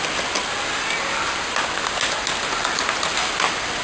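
Typing on a laptop keyboard: irregular key clicks, faint at first and then louder and closer together from a little under two seconds in.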